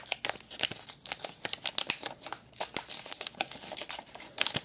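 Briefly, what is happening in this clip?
Plastic wrapper of a pack of Pokémon trading cards being torn open and crinkled by hand, a dense run of irregular crackling and tearing.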